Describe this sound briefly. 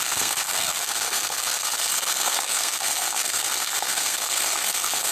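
Food sizzling and spitting in a hot frying pan.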